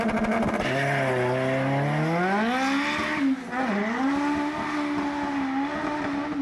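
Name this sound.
race car engine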